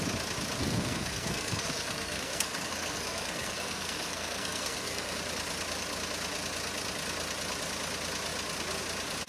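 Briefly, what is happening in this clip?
Diesel engine of a concrete mixer truck running steadily at idle during a slab pour.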